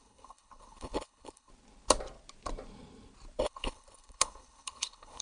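Screwdriver tips clicking and scraping against the brittle plastic glow-plug connector of a Webasto Thermo Top V heater as it is pried loose. There are a few sharp clicks, the loudest about two seconds in.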